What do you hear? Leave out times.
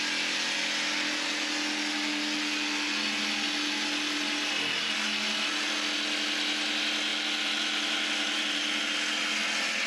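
Cordless jigsaw running steadily as it cuts through a board, a continuous loud motor drone with the blade's rasp.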